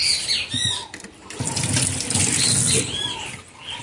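Faucet water running into a sink for about a second and a half, starting about one and a half seconds in, as a kitchen knife is washed with a sponge.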